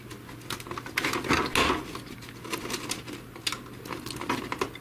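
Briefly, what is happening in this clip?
Small plastic wire connectors being pulled out of a printer's main circuit board by hand: scattered light clicks and knocks.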